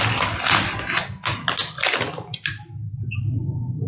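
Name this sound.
plastic bag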